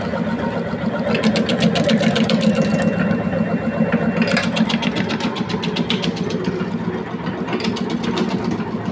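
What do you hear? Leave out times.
Areca nut (supari) sliver-cutting machine running: a steady hum from its half-horsepower single-phase electric motor, with spells of rapid clicking as the six blades chop the nuts.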